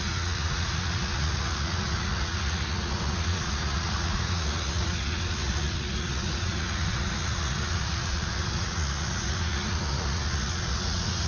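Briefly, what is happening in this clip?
Steam cleaner lance blasting hot steam onto a stone garden ornament: a continuous loud hiss over a steady low drone and hum from the running machine.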